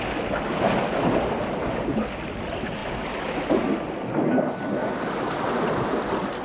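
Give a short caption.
Lake waves washing and splashing against breakwater rocks in irregular surges.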